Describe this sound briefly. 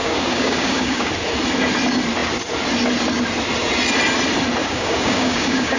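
A freight train passing close by.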